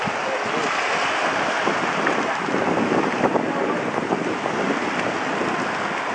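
Steady rush of wind and sea water around a schooner under way, with wind buffeting the microphone.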